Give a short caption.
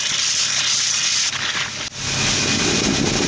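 Number one main diesel engine of a Hamilton-class Coast Guard cutter, a Fairbanks Morse opposed-piston diesel, being started.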